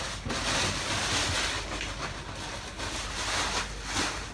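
A plastic bag rustling and crinkling as it is handled, in irregular bursts.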